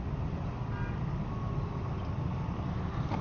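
Dense motorcycle and car traffic, a steady low rumble of many small engines moving off and passing over a railway level crossing.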